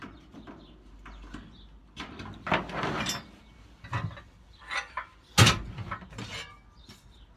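Metal van racking parts being handled: a run of knocks, clatters and scrapes against the steel shelving. The loudest sharp knock comes about five and a half seconds in.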